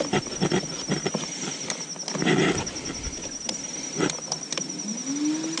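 Electric bow-mount trolling motor running with a steady high whine, worked by hand from its foot pedal, over knocks and scuffs of handling on the boat deck, with a louder scuffle about two seconds in.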